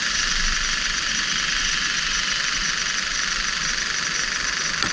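Steady hiss of light rain falling, with two sharp ticks about a quarter second apart near the end.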